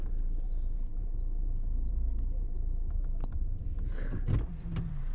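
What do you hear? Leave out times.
Clunks and clicks of someone rummaging in a car with its door open, searching for a phone, over a steady low rumble.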